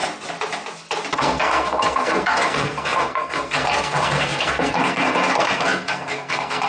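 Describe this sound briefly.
Brushes scrubbing the inside of a 1976 Mazda Cosmo's old steel fuel tank: fast, uneven scraping and rattling strokes as the brush and its handle knock against the sheet-metal walls and the filler and sender openings, to loosen dirt left after the cleaner soak.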